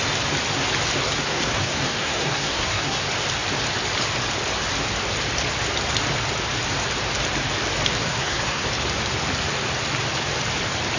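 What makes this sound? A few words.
water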